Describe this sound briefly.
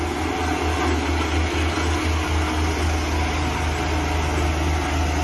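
Bomag single-drum road roller running as it rolls over loose gravel, its diesel engine making a steady, slightly pulsing deep drone.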